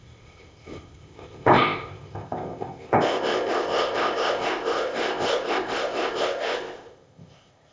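A single sharp knock of wood, then the end of a pine stick rubbed quickly back and forth on a sheet of sandpaper flat on a wooden workbench: a steady, even scratching of hand-sanding end grain for about four seconds that stops abruptly.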